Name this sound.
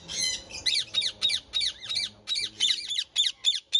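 parakeet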